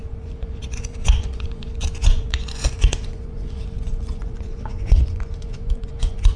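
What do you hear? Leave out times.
Carving knife paring chips off a stick of hard black locust (Robinia) wood.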